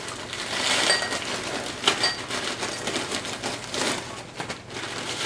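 Crushed candy cane pieces pouring out of a plastic sandwich bag into a small glass bowl: the bag crinkling while the hard sugar bits fall in as many small clicks and clinks against the glass, starting about half a second in.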